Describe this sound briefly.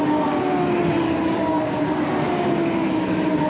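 Several race car engines running at high revs on the circuit, their notes overlapping and sliding slowly downward, over a steady haze of track noise.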